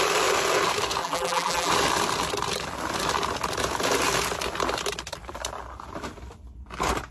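Dry rabbit feed pouring out of a woven plastic bag into a plastic container: a dense rattling patter with the bag rustling. It thins out and stops briefly near the end, then comes back in a short burst.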